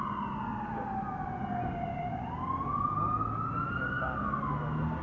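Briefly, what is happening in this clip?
Mercedes-Benz Atego fire engine's diesel engine running and growing louder as it pulls out.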